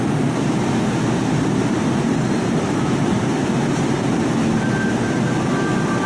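Hanshin 8000 series electric train standing at an underground station platform, with a steady low hum from its running equipment. Faint thin high tones come in about four and a half seconds in.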